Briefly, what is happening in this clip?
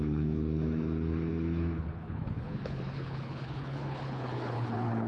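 Renault Mégane RS 250's turbocharged four-cylinder engine revving hard as the rally car drives past at speed, several times over. The pitch climbs through each gear and drops back at the shifts and on braking, swelling loud as the car passes.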